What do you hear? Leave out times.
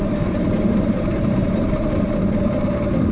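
Milling machine running an 8 mm end mill in an ER32 collet chuck, cutting an opening through 3 mm plate: a steady machining sound with no breaks.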